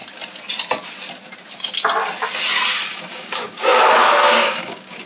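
A large kitchen knife knocking and cutting through a thin sponge cake layer topped with spiced biscuits on baking paper, then, loudest, a scrape of about a second as the plastic cake plate is slid across the wooden worktop.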